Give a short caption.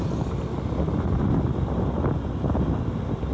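Wind rushing and buffeting over the microphone on a moving motorcycle, with the low rumble of the ride underneath; it surges and eases without a break.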